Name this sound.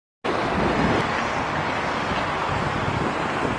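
traffic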